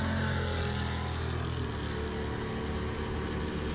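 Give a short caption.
Drag-racing car engines revving at the strip, loud.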